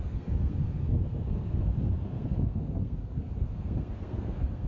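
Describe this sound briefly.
Strong wind buffeting the microphone in uneven gusts, over the wash of choppy waves breaking on a sandy shore.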